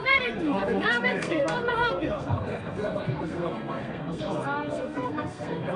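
Several people talking at once in a large room, overlapping chatter with some high-pitched voices.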